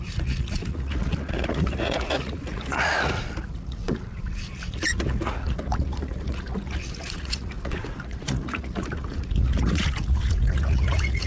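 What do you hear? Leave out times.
Water lapping and splashing against a plastic fishing kayak's hull as it moves, with wind rumbling on the microphone and scattered light knocks.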